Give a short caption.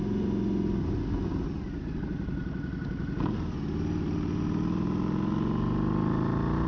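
Harley-Davidson V-twin motorcycle engine running on the road, its note stepping and sweeping up and down in pitch with throttle and gear changes, over a steady rush of wind and road noise on the bike-mounted microphone.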